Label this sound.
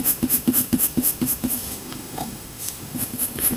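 coloured pencil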